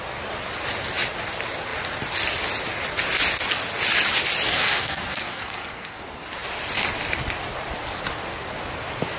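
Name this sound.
footsteps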